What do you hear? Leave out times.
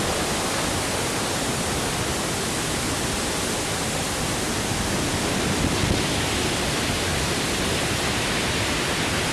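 Steady, loud rush of freefall wind over a skydiving camera's microphone, an even hiss with no other sound in it.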